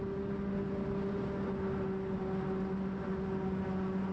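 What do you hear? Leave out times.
Claas Jaguar 980 forage harvester chopping corn under load, with the Fendt tractor pulling the forage box running alongside: a loud, steady machine drone with a held whine on top.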